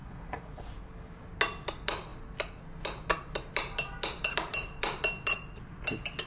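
Metal spoon clinking against a white ceramic bowl while stirring a chopped lobster mixture, a quick run of sharp knocks with a short ring, about four a second, starting about a second in.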